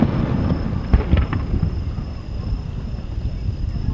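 Aerial fireworks display: a firework shell bursts with a sharp bang, followed by a few smaller pops about a second in, over a steady low rumble.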